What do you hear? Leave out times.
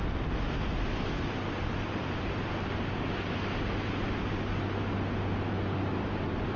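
Ocean surf breaking and washing ashore, with wind buffeting the microphone in gusts.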